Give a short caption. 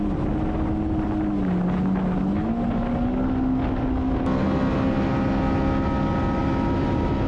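Yamaha GP1800R jet ski engine running at a steady low cruising note.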